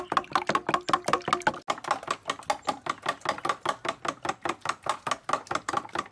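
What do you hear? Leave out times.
Metal spoon beating an egg mixture in a stainless steel bowl.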